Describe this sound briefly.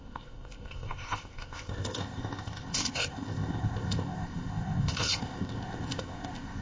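Pen writing on small paper labels on a desk: faint scratching with many light taps and clicks.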